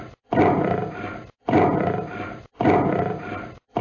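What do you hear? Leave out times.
A lion roaring.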